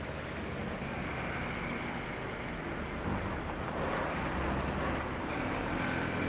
Da'an District, Taipei - Construction, traffic noise
Construction, traffic noise, Sony ECM-MS907, Sony Hi-MD MZ-RH1